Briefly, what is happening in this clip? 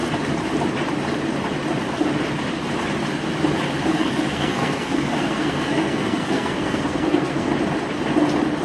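Steady rain falling outside a window, an even, unbroken patter.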